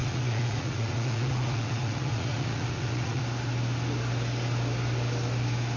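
Steady low hum with an even rush of air from a room's air-conditioning system, unchanging throughout.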